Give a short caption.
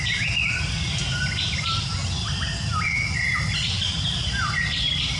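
Many small birds chirping and calling throughout, short quick notes overlapping one another, over a steady low rumble.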